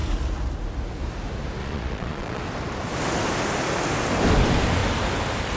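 A rushing surge of water, like a flood bursting through a doorway. It swells to its loudest about four and a half seconds in and then eases off.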